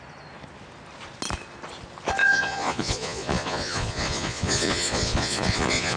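A bat cracks once sharply against a pitched ball about one and a half seconds in. A short held voice call follows, then quick irregular footfalls scuffing on dirt as the batter runs.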